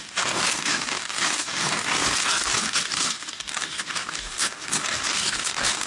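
Plastic bag crinkling and rustling as it is handled, starting about half a second in and going on in quick irregular crackles.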